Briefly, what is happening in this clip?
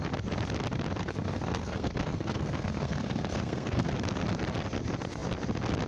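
Loud, steady wind buffeting a microphone held out of a moving passenger train's window, over the continuous running noise of the coaches on the track.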